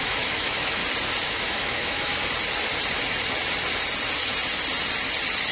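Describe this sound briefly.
Band sawmill running, its blade ripping along a thick teak slab: a steady, high-pitched noise that keeps an even level throughout.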